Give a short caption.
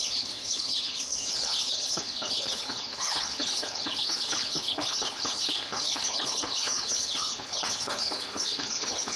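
Many small birds chirping continuously in a dense chorus, with short clicks mixed in.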